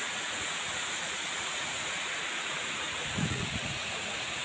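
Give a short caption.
Waterfall pouring onto rock and into a pool: a steady, even rushing hiss.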